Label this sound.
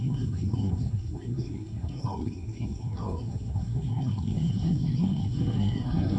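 forklift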